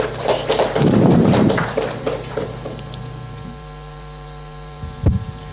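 Steady mains hum from a sound system. About half a second in comes a loud burst of noise that fades over the next two seconds, and there is one sharp thump near the end.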